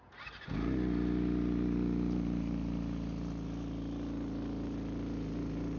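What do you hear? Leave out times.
Yamaha R6 sport bike's 600 cc inline-four being started.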